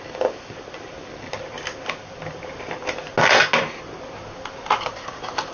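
Small clicks and rustles of a Stampin' Seal Plus tape runner laying adhesive and of cardstock being folded and pressed into a box, with one sharp knock about three seconds in.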